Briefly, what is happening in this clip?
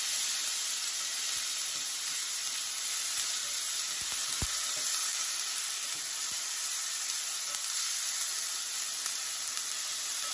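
Garlic frying gently in oil in a stainless steel pan, with a spatula scraping and stirring.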